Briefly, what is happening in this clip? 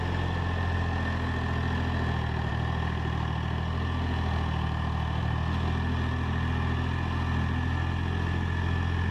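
Mahindra 3525 tractor's three-cylinder diesel engine running steadily.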